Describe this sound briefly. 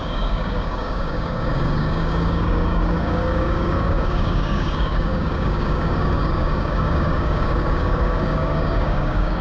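Sodi rental kart's four-stroke engine running under load, heard onboard.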